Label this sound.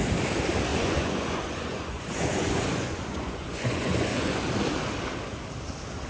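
ocean waves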